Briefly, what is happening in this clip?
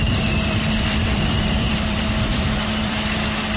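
Pik Rite 240 prototype tomato harvester running steadily, a dense machine din with a constant droning hum.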